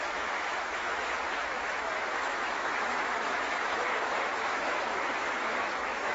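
A seated audience applauding steadily, a dense even clapping that holds at one level throughout.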